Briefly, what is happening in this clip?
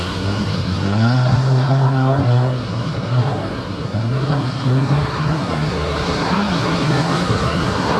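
Renault Clio's four-cylinder engine revving hard and dropping back again and again as the car is driven around tight cone turns at competition pace, pitch climbing and falling with each burst of throttle and gear change.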